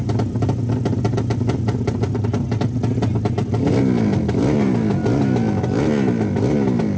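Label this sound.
motorcycle engine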